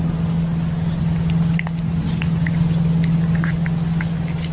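A kitten eating wet cat food from a plate: small, irregular chewing clicks start about one and a half seconds in. Under them runs a steady low hum, which is the loudest sound.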